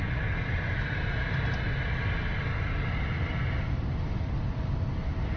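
Steady drone of a Western Star semi truck's diesel engine and road noise, heard inside the cab while cruising on the highway. A higher hiss over it drops away about three and a half seconds in.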